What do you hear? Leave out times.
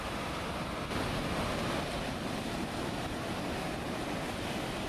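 Ocean surf breaking and washing, with wind rushing over the microphone.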